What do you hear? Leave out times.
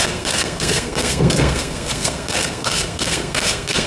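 A deck of tarot cards being shuffled by hand.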